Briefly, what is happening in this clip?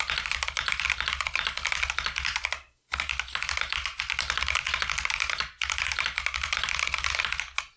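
Continuous fast typing on an Akko 3068B 65% mechanical keyboard with Akko jelly switches, lubed stabilizers, a steel plate and a plastic case. The PCB has been taped on its back (tape mod) to make the typing sound deeper and less hollow. The keystrokes are a dense stream of clicks, broken by a few brief pauses.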